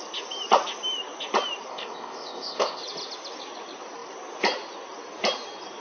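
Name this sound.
knocks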